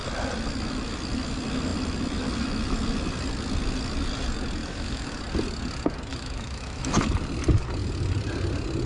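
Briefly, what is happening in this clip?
Steady low rumble of a train running in the background.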